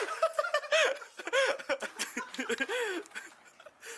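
People laughing and giggling in a string of short rising-and-falling bursts that die away about three seconds in.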